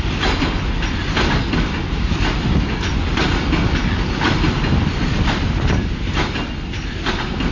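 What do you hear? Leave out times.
Freight train of enclosed double-deck car-carrier wagons rolling past: a steady rumble of wheels with a continual clatter of clicks as the wheels run over rail joints.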